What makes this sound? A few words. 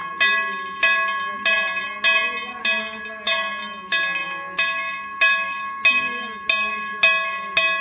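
temple bell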